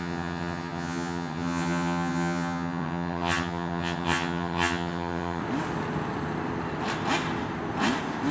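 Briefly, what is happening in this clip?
Small two-stroke petrol engines of 1/5-scale radio-controlled cars running on the grass, their pitch wavering up and down.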